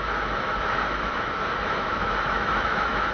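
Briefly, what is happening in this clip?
Motorcycle cruising at highway speed: a steady rush of wind over the microphone with engine and road noise underneath.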